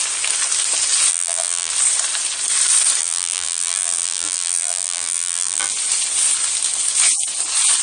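A spatula stirring and turning cooked rice in a non-stick pan, a faint soft scraping and rustling with a few light ticks, over a faint sizzling hiss from the pan still on the heat.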